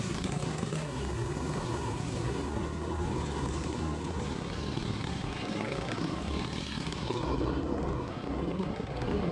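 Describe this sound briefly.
Small single-cylinder minibike engines running hard, with a dense, steady engine noise whose pitch rises and falls a few times.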